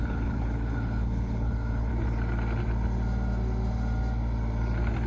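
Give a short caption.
John Deere 35G mini excavator's diesel engine running steadily as the boom and bucket work. A warning beeper sounds faintly and regularly through most of it.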